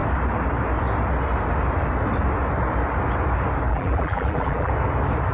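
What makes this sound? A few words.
songbird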